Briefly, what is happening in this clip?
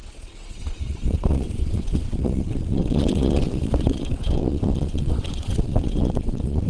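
Mountain bike ridden fast down a dirt trail: tyre rumble and rattling clicks of the bike over the rough ground.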